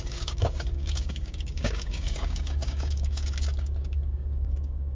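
Light clicks, taps and rustles of a glasses case and cardboard packaging being handled and packed away, over a steady low hum inside a car. The handling noises die down about three seconds in.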